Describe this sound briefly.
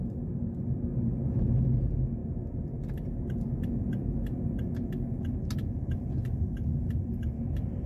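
Volvo V60 cabin noise while driving.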